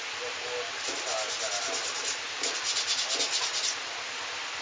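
A small pewter lace-keeper piece being rubbed by hand with an abrasive: fast, scratchy strokes in runs of a second or so, with short pauses between, over a steady low hum.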